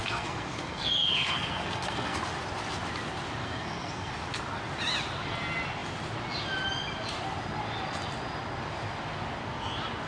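Several short, high-pitched animal calls over steady outdoor background hiss. The loudest is a falling squeal about a second in, and fainter chirps come scattered after it.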